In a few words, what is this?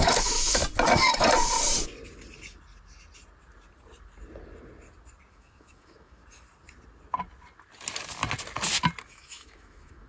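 metal tools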